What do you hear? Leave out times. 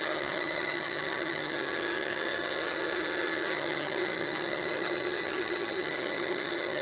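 Onboard sound of a superkart's two-stroke racing engine running hard, a steady high-revving whine whose pitch climbs slowly for long stretches and drops back in steps.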